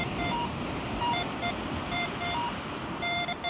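Minelab Go-Find 66 metal detector giving a run of short beeps in two pitches, a lower and a higher tone, as its coil sweeps over a line of coins set close together in a recovery speed test. The detector is struggling a little to separate the targets.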